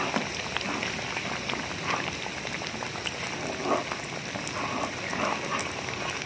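Hot oil sizzling and crackling with many small pops as battered banana pieces deep-fry.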